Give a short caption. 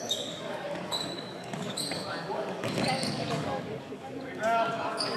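Sounds of a basketball game echoing in a gym: a ball bouncing on the hardwood floor, sneakers squeaking, and players and spectators shouting.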